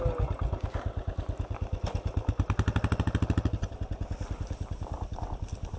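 Royal Enfield Bullet's single-cylinder engine idling with an even, regular beat through a non-standard exhaust, swelling briefly about two and a half seconds in.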